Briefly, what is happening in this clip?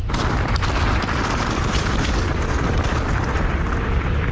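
Heavy wind rumble on the microphone of a mountain bike's onboard camera, mixed with the tyres crunching and rattling over loose gravel on a fast descent.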